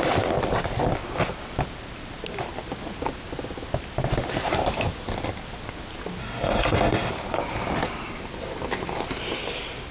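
Handling of a toy's cardboard box with a clear plastic window: rustling and crinkling plastic with scattered taps and clicks, the sharpest click about six and a half seconds in.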